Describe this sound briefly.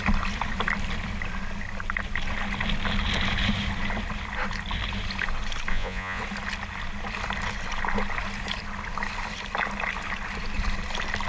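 Kayak being paddled through choppy water: continuous splashing and waves slapping against the hull, with scattered sharp splashes and knocks.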